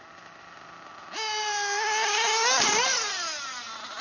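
Losi 8ight-T nitro RC truggy's small two-stroke glow engine, faint at first, then opened up to full throttle about one and a half seconds in with a loud, high-pitched scream. The pitch climbs, then sweeps down past the middle, and short throttle revs follow near the end.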